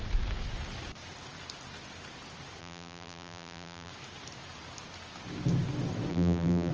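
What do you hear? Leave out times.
Steady rain falling.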